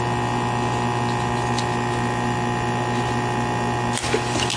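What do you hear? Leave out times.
A steady electrical hum with several fixed tones, with sharp clicks over it.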